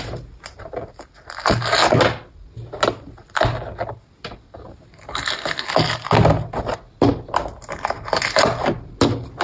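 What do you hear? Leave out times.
Dried gold-painted relief pieces being peeled and cracked off a stretched canvas: irregular crackling and tearing in several stretches, among scattered knocks and thuds.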